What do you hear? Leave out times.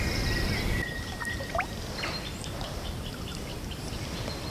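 Birds chirping over a steady river-side hiss of wind and water.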